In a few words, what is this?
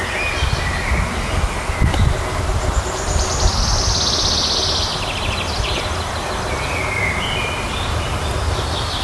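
songbird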